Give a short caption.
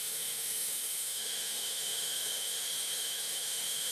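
Sawmill band saw running and cutting through timber: a steady high-pitched whine over a hiss.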